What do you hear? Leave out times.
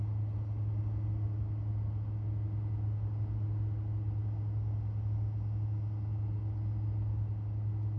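The Fokker 100's rear-mounted Rolls-Royce Tay 650-15 turbofan running steadily at low taxi power, heard inside the cabin beside the engine. It makes a loud, even low hum with a faint thin whine above it.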